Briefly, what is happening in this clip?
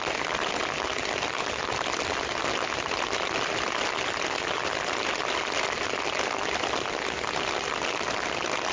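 Heavy rain falling on the road and the waiting cars, a steady hiss.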